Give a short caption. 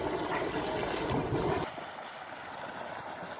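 Swimming-pool water: a pipe outlet gushing into the pool and swimmers splashing.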